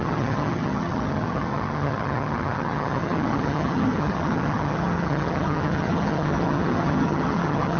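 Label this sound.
vehicle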